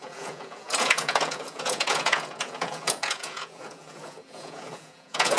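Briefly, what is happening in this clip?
Gretzky rod table hockey game in play: rapid clattering and clicking as the rods are pushed and twisted and the plastic players and puck knock against each other and the boards.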